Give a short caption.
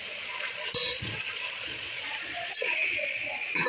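Chicken wings frying in hot oil with browned onions in a metal pot.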